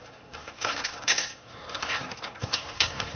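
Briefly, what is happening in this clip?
Irregular plastic and sheet-metal clicks, clacks and knocks as the Sony TC-WE435 cassette deck's front panel is handled and fitted back onto its chassis, with a few louder knocks scattered through.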